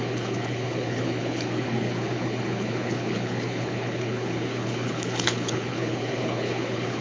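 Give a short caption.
Steady low mechanical hum of room equipment.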